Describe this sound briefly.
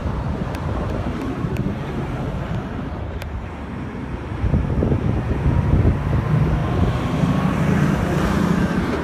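Road traffic on the street alongside.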